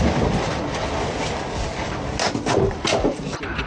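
An axe splitting firewood on a chopping block: a sharp crack a little past halfway, followed quickly by two more knocks.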